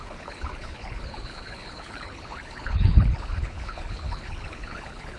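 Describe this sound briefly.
Small forest creek running: a steady rush of water.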